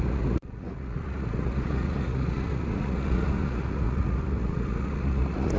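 Scooter riding through town traffic: a steady rush of engine and road noise, cut off abruptly for an instant about half a second in before it resumes.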